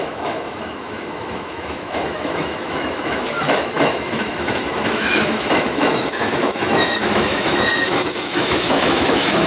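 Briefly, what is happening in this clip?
Electric passenger train pulling into a station platform, its wheels clacking over rail joints and its brakes squealing high as it slows to a stop.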